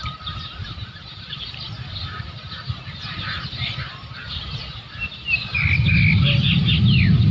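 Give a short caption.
Many birds chirping and calling over a steady low rumble.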